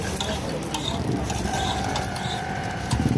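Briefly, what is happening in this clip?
Aloo patties sizzling on a large flat iron griddle.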